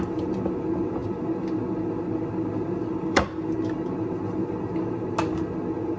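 A few sharp clinks and knocks of glass food-storage containers and their lids being handled and set down on a wooden board, the loudest about three seconds in, over a steady hum.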